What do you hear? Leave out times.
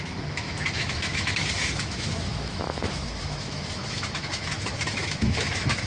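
Dogs' claws clicking and scraping on stone floor tiles as they move about and play, many quick irregular clicks.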